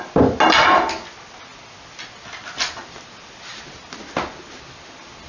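Loose wooden stair baluster clattering as a Scottish terrier pulls it free with her mouth: one loud clatter of wood about half a second in, followed by two lighter knocks.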